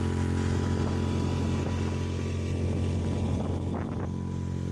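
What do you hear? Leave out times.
Parsun F5 four-stroke 5 hp outboard motor running steadily under way, pushing an inflatable boat.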